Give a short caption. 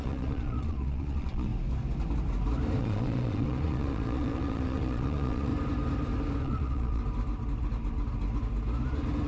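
Turbocharged drag-race car engine running just after being restarted.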